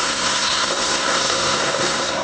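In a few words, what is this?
welding arc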